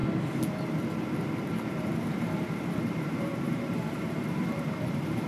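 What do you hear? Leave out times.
Steady cabin noise inside a twin-engine Boeing 777-200 airliner on its approach to landing.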